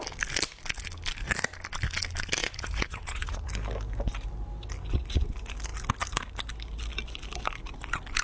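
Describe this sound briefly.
A Border Collie chewing raw poultry meat and bone, with dense, irregular wet crunches and cracks as the bone breaks between its teeth.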